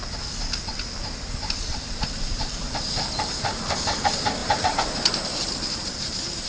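Ride-on live-steam miniature locomotive pulling away: a steady hiss of steam with a run of quick exhaust chuffs, about three to four a second, through the middle, then dying down.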